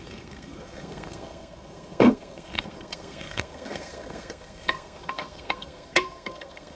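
A loud knock about one and a half seconds in as the clay pot's lid comes off and is set down. A metal spatula then stirs the steaming curry, clicking and tapping against the clay pot, over a steady low hiss.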